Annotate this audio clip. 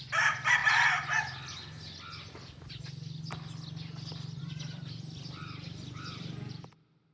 Sound effects > Natural elements and explosions
The natural sounds of a village in the morning from the countryside were recorded with an iPad and edited with Studio One DAW. eg: people's voices, birds' voices, the sound of a motorbike driving on the village road, the sounds of walking, the sounds of children.
birds, driving, field-recording, morning, natural, nature, voices, walking